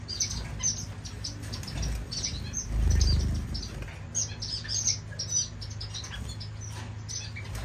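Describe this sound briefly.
Caged long-tailed finches (shaft-tails) chirping, many short high calls overlapping without pause, with wing flutters. A steady low hum runs underneath, and a few dull low thuds come through.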